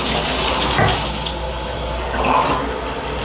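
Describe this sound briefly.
Water spraying from a round rainfall shower head and falling onto a tiled shower floor: a steady hiss of water.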